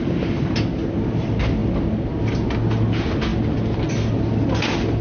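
Steady low hum of a supermarket's chilled display cabinets and ventilation, with a few faint knocks of handled packaging and one sharp click near the end.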